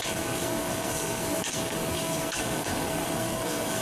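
A few faint, scattered clicks and taps, about four, from fingers working at the lid of a small hinged metal survival-candle tin to pry it open.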